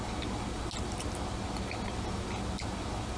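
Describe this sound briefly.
A person chewing a piece of century egg (preserved duck egg) with the mouth closed: soft mouth sounds with a few sharp clicks, over a steady low hum.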